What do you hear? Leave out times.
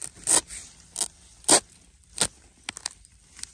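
A heavy metal digging blade chopping into soil and the base of a wild bamboo shoot to cut it free.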